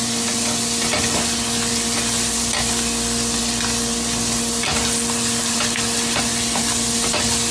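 Minced shallots sizzling gently in butter in a small saucepan as they soften, with a silicone spatula stirring and tapping sharply against the pan a few times, loudest near the end. A steady low hum runs underneath.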